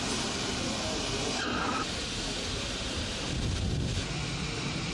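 Steam locomotive hissing steadily as steam escapes around it, with one short loud blast about one and a half seconds in. After about two seconds the hiss gives way to a quieter steady background noise.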